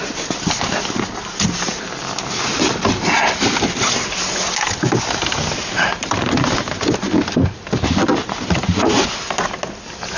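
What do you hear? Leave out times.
Hands working plastic dashboard trim and wiring under a car's dash: irregular clicks, knocks and rustling, beginning with a loud burst of handling noise.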